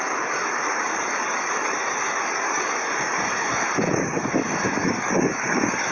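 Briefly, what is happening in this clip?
Waterfall: a steady, unbroken rush of water falling down a rock face.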